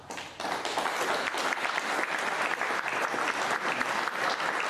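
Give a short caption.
Audience applauding.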